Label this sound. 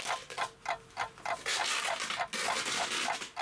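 clock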